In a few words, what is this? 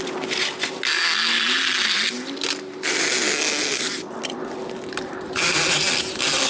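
power saw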